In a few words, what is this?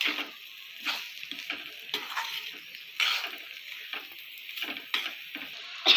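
stirring pan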